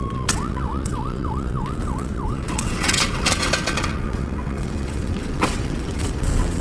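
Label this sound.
siren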